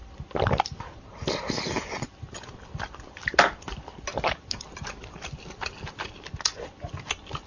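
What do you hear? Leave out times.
Close-miked eating sounds of ramen with dumplings.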